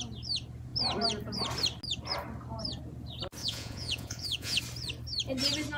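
Young chickens peeping over and over: short, high chirps that fall in pitch, several a second, over a low steady hum. The sound drops out for an instant about two-thirds of the way through.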